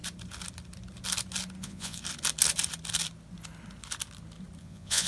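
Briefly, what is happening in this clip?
Rapid, irregular plastic clicking and scraping of an MGC 6x6 speedcube's layers being turned fast during a timed solve; the new cube is running dry, without lube. A low steady hum sits underneath.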